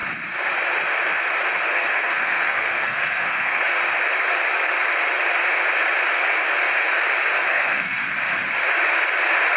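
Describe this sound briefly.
Boeing 737-800's turbofan engines running at taxi power as the jet turns on the runway.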